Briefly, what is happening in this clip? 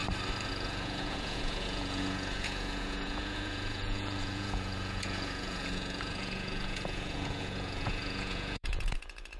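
Gas lawn mower engine running steadily under mowing, with scattered sharp clicks.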